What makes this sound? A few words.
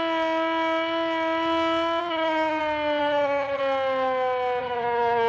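hand siren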